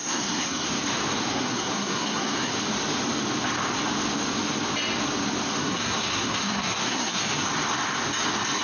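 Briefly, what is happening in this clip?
Steady running noise of a commercial dishwasher in a dish room, with a few knocks and clatters of dish racks and crockery.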